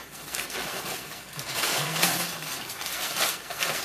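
Large black plastic trash bag rustling and crinkling as it is shaken open and pulled down over a person's head.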